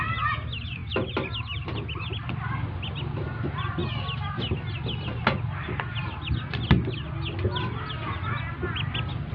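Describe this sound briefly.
A brood of newly hatched ducklings peeping: many short, high calls overlapping without a break, with a few louder calls standing out now and then.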